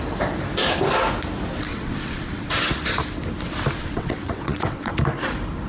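Handling noise of iPhones being laid down and arranged on a table: light knocks and rustles, then a quick run of small clicks and taps of phones and fingers against the table and the glass about three and a half to four and a half seconds in.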